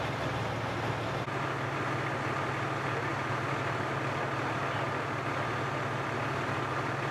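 Fire engine's diesel engine idling close by: a steady low drone, with a faint high whine joining in about one and a half seconds in.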